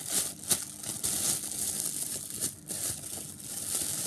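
Clear plastic bag crinkling and rustling in the hands as it is handled, in irregular crackles with a few sharper crackles.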